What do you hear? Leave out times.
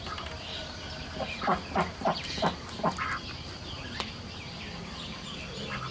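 A rabbit chewing water spinach leaves and stalks with faint crunching clicks, while birds call in the background.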